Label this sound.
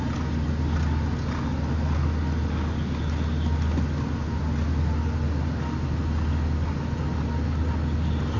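horse hoofbeats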